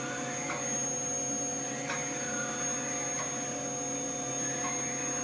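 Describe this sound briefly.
Haas OM-2A CNC vertical mill running: a steady machine hum with several constant whining tones.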